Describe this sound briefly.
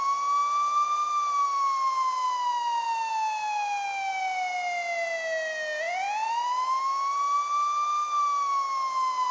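A siren wailing in two slow cycles: the pitch climbs quickly.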